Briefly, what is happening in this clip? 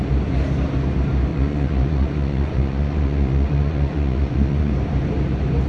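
A train standing at the platform, its engine idling with a steady low hum.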